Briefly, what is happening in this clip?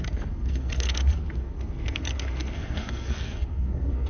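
Plastic bottle and its wrapping handled.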